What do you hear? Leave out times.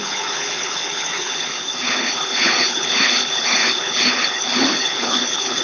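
Metal lathe turning a cast-iron truck brake drum, a single-point tool cutting its inner braking surface with a steady, high-pitched ringing whine from the cut.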